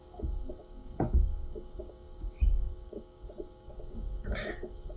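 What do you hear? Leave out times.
A handful of sharp computer-mouse clicks at irregular intervals.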